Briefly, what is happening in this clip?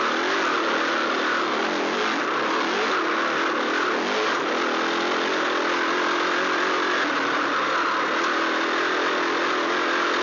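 Dirt bike engine running continuously under load as the bike is ridden along a rough dirt trail, heard close up from the bike itself.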